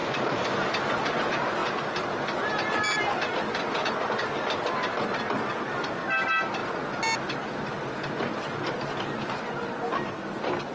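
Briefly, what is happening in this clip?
Miniature railway train running.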